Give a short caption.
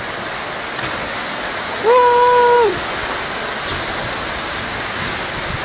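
Floodwater rushing steadily.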